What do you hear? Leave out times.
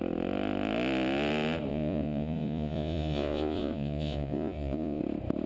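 Yamaha YZ250F's 250 cc four-stroke single-cylinder engine revving up and falling back again and again as the motocross bike is ridden hard on a dirt track.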